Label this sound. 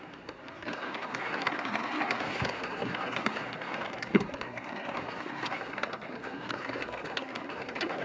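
rain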